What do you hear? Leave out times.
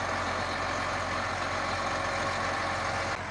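A Case IH 7240 tractor's diesel engine runs steadily while it tows the trailer-mounted landing craft.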